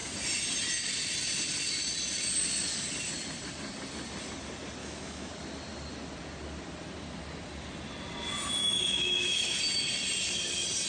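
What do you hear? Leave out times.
Freight cars rolling past on a curve: a steady rumble of steel wheels on rail.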